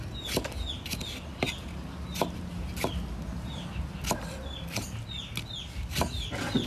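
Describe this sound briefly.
Cleaver cutting tomatoes on a wooden chopping board.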